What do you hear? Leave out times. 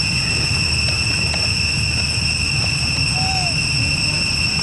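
Forest ambience: a steady high-pitched insect drone over a low rumble.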